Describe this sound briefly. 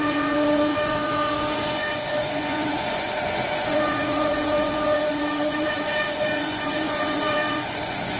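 CNC router spindle whining at a steady high pitch as its bit carves a relief pattern into a wooden door panel, over the hiss of cutting. The whine swells and fades as the cutter moves through the wood.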